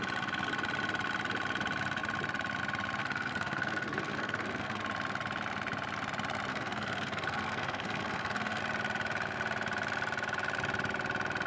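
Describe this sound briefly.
The single-cylinder diesel engine of a two-wheel walking tractor runs under load as it hauls a loaded trailer through mud.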